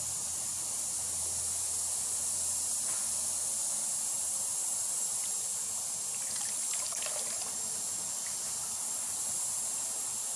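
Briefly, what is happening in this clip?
Steady hissing rush of running water at a hydrographic dip tank.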